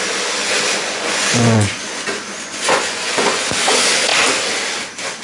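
A new LG refrigerator being shifted by hand: scraping and rustling handling noise with a few sharp knocks, the loudest about three-quarters of the way through, and a brief grunt or word about one and a half seconds in.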